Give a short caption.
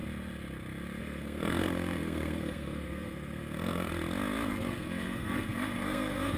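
KTM 525 quad's single-cylinder four-stroke engine revving up and down with the throttle, with rattling and scraping from the machine over the bumps.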